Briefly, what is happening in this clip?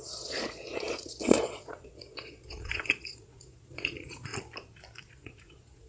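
A person chewing a mouthful of soft dumpling close to the microphone, with irregular wet smacks and small mouth clicks.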